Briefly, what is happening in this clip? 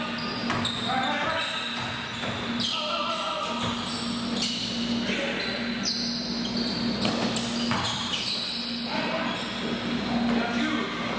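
Indoor pickup basketball: a basketball bouncing on the court floor again and again, with players' voices echoing in a large gym hall and a steady low hum underneath.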